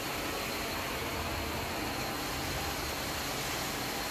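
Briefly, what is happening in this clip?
Carpet extraction machine running: a steady rushing suction noise with a thin high whine.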